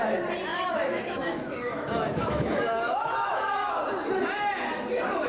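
Several people talking over one another: overlapping, indistinct chatter.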